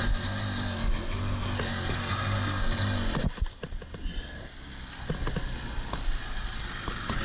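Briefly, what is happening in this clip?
Mercury outboard motor on an inflatable boat running steadily under tiller control.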